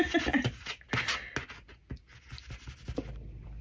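A brief wordless vocal sound at the start, then soft scraping and a click as a small craft tool rubs glued paper down into the gutter of a notebook.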